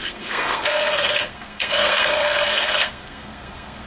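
Rotary telephone dial spinning back after numbers are dialed: a short whirring return about a second in, then a longer one lasting about a second.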